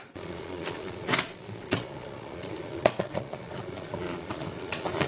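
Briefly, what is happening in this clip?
Decen food processor blending roasted courgette pesto with mixed seeds.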